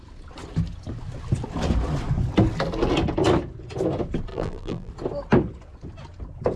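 Water slapping and sloshing against the hull of a small boat on open sea, with scattered sharp knocks and splashes.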